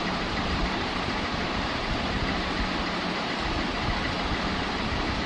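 Steady background noise with a faint hum, even throughout with no distinct events.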